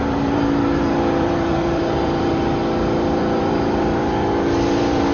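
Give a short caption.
New York City subway train moving in the station: a steady whine of several motor tones over continuous rumble.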